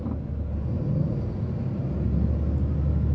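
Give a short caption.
Caterpillar C13 ACERT diesel and ZF Ecomat automatic of a 2009 NABI 40-SFW transit bus heard from on board, running steadily.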